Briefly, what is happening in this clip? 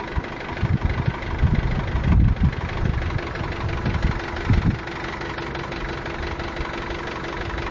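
1994 Isuzu box truck's engine running as the truck moves.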